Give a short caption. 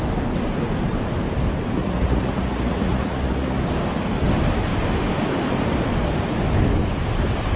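Sea surf breaking against concrete tetrapods and washing over a pebble beach: a steady wash of waves that gently swells and eases, with wind rumbling on the microphone.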